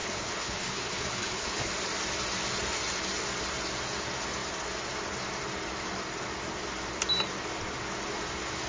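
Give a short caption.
Beef slices sizzling in a stainless steel frying pan over a steady background hum, with a few sharp clicks of the spatula and tongs against the pan.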